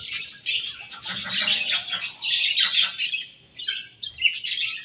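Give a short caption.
A colony of budgerigars chirping and warbling together, a dense, busy mix of many overlapping high chirps and twitters.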